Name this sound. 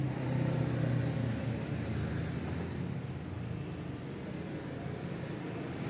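motor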